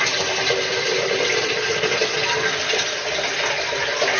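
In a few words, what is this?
water tap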